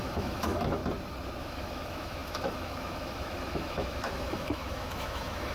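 The hood of a 2009 Mitsubishi Outlander being unlatched, lifted and propped open: a few sharp clicks and clunks, the loudest about half a second in, with a steady low rumble under them.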